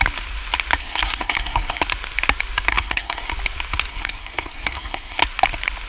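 Rain, with many large drops tapping irregularly on a surface close by, over a steady low rumble.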